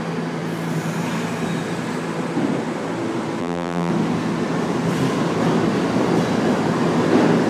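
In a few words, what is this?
subway train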